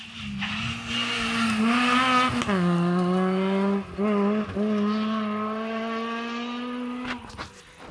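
Rally car at speed on a special stage, its engine climbing in pitch with quick upshifts, then fading away near the end. A few sharp clicks follow the engine fade.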